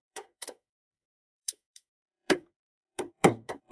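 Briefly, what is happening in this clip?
Small neodymium magnetic balls clicking as strips of them snap onto a larger magnet-ball build: single sharp clicks and quick runs of clicks, with three longer stretches of dense clattering.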